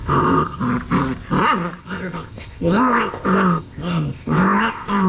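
Puppies growling, a quick string of short pitched growls that rise and fall in pitch.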